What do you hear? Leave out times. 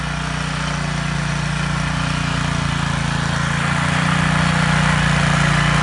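Small engine of a walk-behind grass mower fitted with a front snow blade, running steadily as it pushes snow along a lane.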